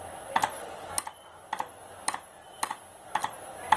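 Spark plug firing from a Chinese motorcycle's AC CDI ignition on the bench, a sharp snap about twice a second each time metal passes the pickup coil, and a faint high whine dipping after each snap. The regular sparking shows the CDI is working.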